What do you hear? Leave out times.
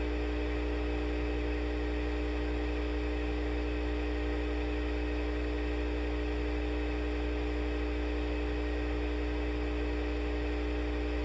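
Steady electric hum, a low drone with a cluster of higher steady tones over a faint hiss, from the shaker vibrating the silicone oil bath.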